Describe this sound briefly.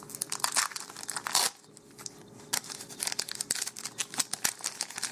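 Foil Magic: The Gathering booster pack wrapper being torn open and crinkled in the hands.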